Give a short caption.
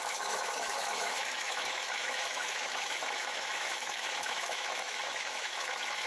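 Starch-coated chicken pieces deep-frying in hot oil: a dense, steady sizzle and crackle.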